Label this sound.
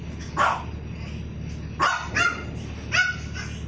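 dog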